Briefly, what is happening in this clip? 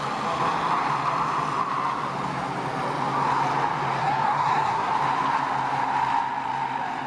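The engines of a pack of Ministox stock cars, small Mini-bodied race cars, running together as they circle the oval. They make a steady blended drone with a higher engine note on top.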